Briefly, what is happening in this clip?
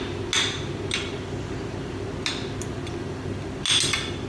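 Metal spoon clinking against a small ceramic bowl while stirring and pressing tamarind pulp in hot water: irregular sharp clinks, about twenty in all.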